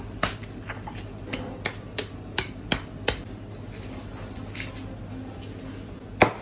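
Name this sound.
knife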